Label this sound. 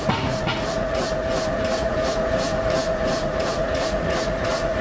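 blacksmith hammer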